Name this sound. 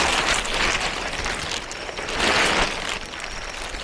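plastic sheet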